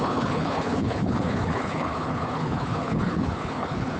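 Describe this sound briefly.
Engine of a wooden fishing boat running steadily as it pushes through breaking waves, with water rushing along the hull.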